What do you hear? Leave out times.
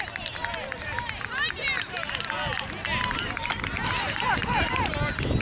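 Several voices calling out over one another across a soccer field, spectators and players shouting with no clear words.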